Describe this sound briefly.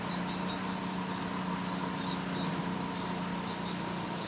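Steady engine and road noise heard from inside a moving car: a constant low hum with an even rushing noise.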